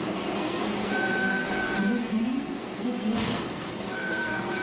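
MBTA Red Line subway train standing at an underground platform, with a steady low rumble and hum. A high two-part beeping tone sounds twice, about a second in and again near the end, and a short hiss comes between them.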